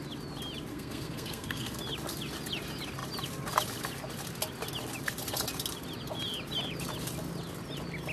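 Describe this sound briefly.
A flock of ducklings peeping nonstop: many short, high calls overlapping. Now and then a brief splash or knock comes from the shallow metal basin of water they are paddling in.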